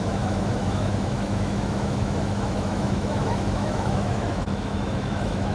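Steady venue ambience: a constant low hum under indistinct background voices.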